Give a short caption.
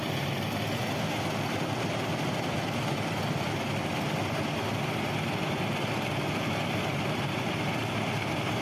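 An FRM-85F formation rehabilitation machine, a heavy railway track-maintenance machine, running with a loud, steady, dense mechanical noise.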